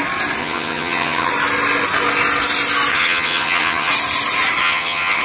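TECH-TUL CC280 electric pressure washer starting and running: its 3 hp induction motor and brass plunger pump give a steady hum under a strong, even hiss.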